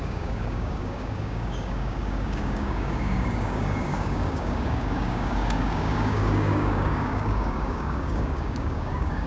Soundscapes > Urban
Busy Night City Main Road - London
Slightly busy main road ambience, recorded in London at night. Includes cars passing by, bicycles passing by, distant horns, passing voices, slight footsteps and various clicking sounds.
ambience, traffic, night, field-recording, city, people, london, noise, busy, street